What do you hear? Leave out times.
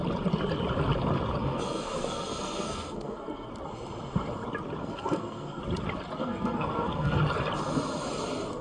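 Scuba diver breathing through a regulator underwater: a short hiss on each inhale.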